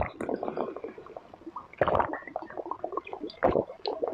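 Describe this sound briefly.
Close-miked slurping and gulping of a drink with jelly pieces and seeds, sucked from a bottle.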